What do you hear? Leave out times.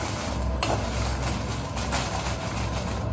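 Dried red chillies being stirred as they dry-roast in a pan with a little coconut oil.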